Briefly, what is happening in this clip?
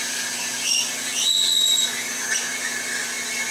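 Hydmech DM1215 bandsaw with a carbide-tipped blade cutting heavy-wall steel tubing: a steady machine hum with high-pitched blade squeals coming and going.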